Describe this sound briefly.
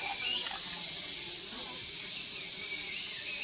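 Steady high-pitched insect chorus.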